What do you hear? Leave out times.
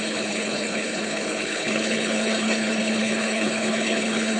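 12-volt oil extractor pump motor running with a steady buzzing hum as it sucks engine oil out through the dipstick tube.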